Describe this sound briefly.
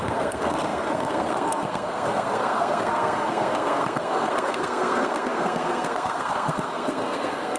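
O gauge Heljan Class 37 model diesel locomotive running along garden railway track: a steady rolling rumble of wheels and motor, with irregular sharp clicks from the wheels on the rails.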